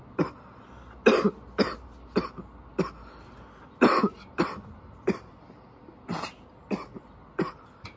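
A man coughing repeatedly after a hit of cannabis smoke from a glass bong: about a dozen short coughs at irregular intervals, some coming in quick pairs.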